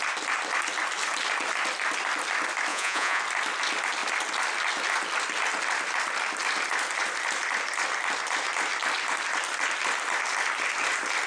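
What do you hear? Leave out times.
A small audience applauding.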